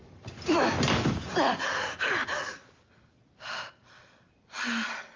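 A young woman gasping loudly, several sharp, partly voiced gasps in a row as she jerks awake, then two shorter breaths.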